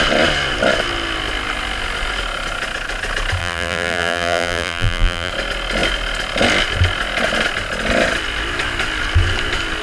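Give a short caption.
Off-road motorcycle engine revving up and down as the bike is ridden over rough trail, with frequent knocks and rattles from the bike bouncing over rocks and roots.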